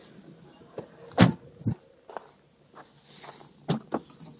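A handful of short, sharp knocks and clicks, about six in all, the loudest about one and a half seconds in and a close pair near the end, over a quiet background.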